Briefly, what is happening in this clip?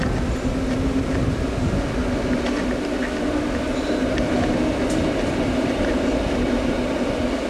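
Red-and-white passenger train passing at a distance: a steady rumble and hum that swells slightly.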